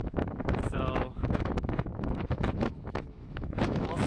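Strong wind buffeting the camera's microphone in irregular gusts, a loud low rumble throughout.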